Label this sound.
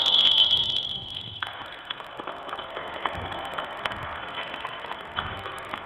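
buzzer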